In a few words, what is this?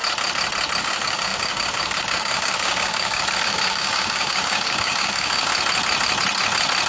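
truck engine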